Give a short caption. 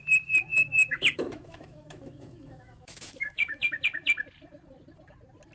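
A bird chirping: a quick run of about eight even, high chirps, ending in a falling note.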